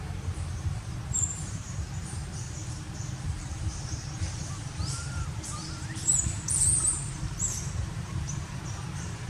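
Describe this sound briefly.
Outdoor ambience.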